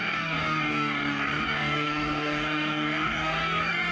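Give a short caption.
Sport motorcycle engine at speed on track, its pitch climbing under acceleration and falling back.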